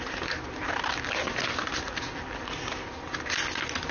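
Paper pages of a CD booklet being flipped and handled by hand: soft, scattered rustles, with two sharper ticks close together about three and a half seconds in.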